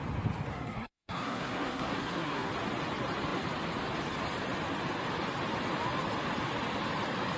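Steady rush of river water running over rocky shallows and small rapids, picking up after a brief break in the sound about a second in. Before the break, a few low bumps.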